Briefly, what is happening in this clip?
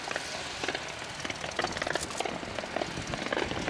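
Airborne pyrotechnics on a motor glider crackling and popping irregularly, many sharp snaps over a low background rumble.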